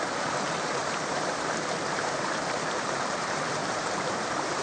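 A shallow, rocky river running: a steady rush of water over stones.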